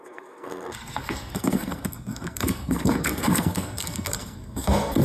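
Cardboard parcels being handled: irregular knocks, scuffs and rubbing against the handheld phone, starting about half a second in and loudest near the end.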